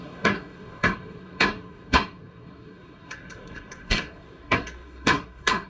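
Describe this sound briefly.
Hand hammer striking rivets to fix new brake lining onto a tractor's steel brake band, which rests on a steel post.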